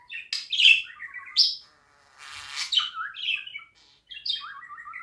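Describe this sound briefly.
Budgerigar warbling: a continuous, busy chatter of quick chirps, clicks and short wavering phrases.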